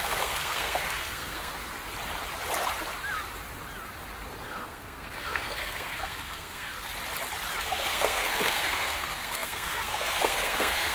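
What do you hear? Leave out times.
Ocean surf: waves washing in and drawing back in slow swells.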